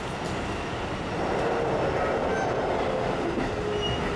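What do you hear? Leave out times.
Keikyu New 1000 series electric train heard from inside the passenger car: the Toyo IGBT-VVVF inverter and traction motors whine over the steady rumble of wheels on rail.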